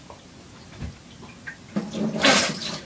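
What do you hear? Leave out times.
People coughing, spluttering and breathing hard through a mouth burning from a hot spoonful, in irregular breathy bursts.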